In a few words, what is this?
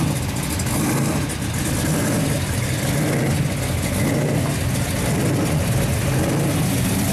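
car engine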